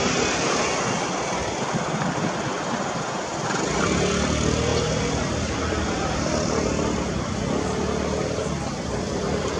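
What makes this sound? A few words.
jet engine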